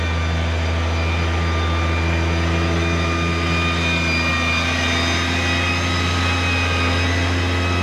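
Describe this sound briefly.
A farm tractor's diesel engine runs steadily under load as it tows a stuck van out of mud on a strap, with a high whine above the deep engine note.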